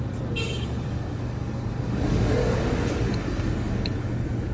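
Road traffic: a steady low engine hum under a noisy wash, growing louder about two to three seconds in.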